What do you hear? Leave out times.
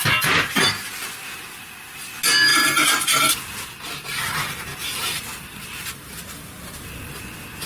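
Sheet steel and a steel strip being handled on a workbench, with a few sharp clanks and brief scrapes.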